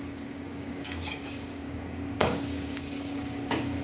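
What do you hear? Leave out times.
Maize-flour roti sizzling faintly on a hot tawa over a steady low hum.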